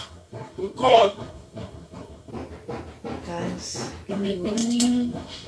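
A woman's voice making wordless sounds: a short rising and falling vocal sound about half a second in and a held hum that dips and rises near the end. Light clicks and rustles of small plastic parts and cable being handled run underneath.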